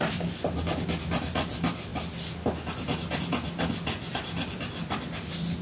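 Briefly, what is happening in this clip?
Colored pencil shading on paper: faint, rapid scratching strokes in short runs with brief pauses between them.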